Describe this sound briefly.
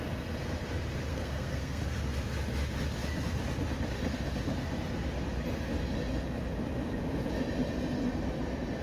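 Tank cars and covered hoppers of a mixed freight train rolling past close by: steel wheels running on the rails, loud and steady throughout.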